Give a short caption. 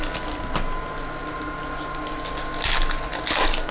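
2017-18 Panini NBA Hoops foil card packs crinkling and tearing as they are opened, with scattered sharp clicks and snaps of the cards and packs being handled. A faint steady tone hums underneath.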